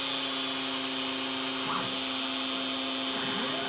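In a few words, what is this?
CNC router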